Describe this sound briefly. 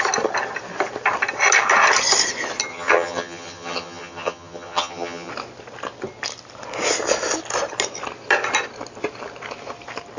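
Spoon and chopsticks clinking and scraping against dishes in irregular short clatters, with chewing and mouth sounds of eating.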